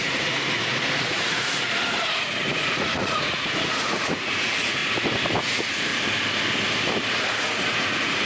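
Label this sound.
machine noise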